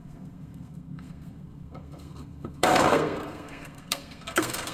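Sheet-metal rear floor pan (spare-tire well) of a VW Mk5 GTI being pulled and bent down as it comes free of the body: a sudden loud metallic crash about three seconds in that fades over a second, then a few sharp metal clanks near the end, the last one ringing.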